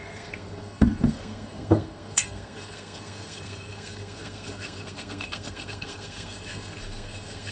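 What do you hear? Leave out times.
An oil-soaked paper towel rubbed against a glass jar to scrub off label-glue residue: a faint, rapid rubbing. Before the rubbing starts there are a few knocks and a sharp clink as the oil bottle and jar are handled.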